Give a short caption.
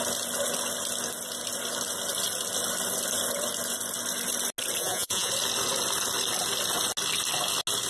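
Consul Maré Super 10 kg washing machine.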